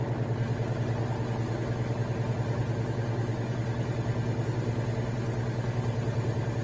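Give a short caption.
Electrolux Top 8 top-loading washing machine running with a steady low motor hum and no pauses.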